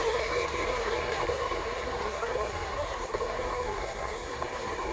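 Freight train of loaded HYA bogie hopper wagons rolling away on the rails: a steady rumble of wheels with a faint ringing note, fading slowly as the train draws away.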